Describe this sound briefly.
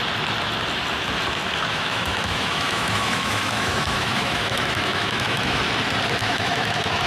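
H0-scale model train with an M41 diesel locomotive model running along the track, its wheels and motor making a steady rattling hiss dotted with small irregular clicks.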